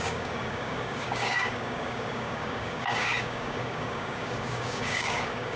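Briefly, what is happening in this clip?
Kitchen knife slicing a tomato on a wooden cutting board.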